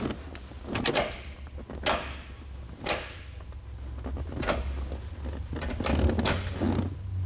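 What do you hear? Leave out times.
Steeda Tri-Ax short-throw shifter worked by hand through every gear.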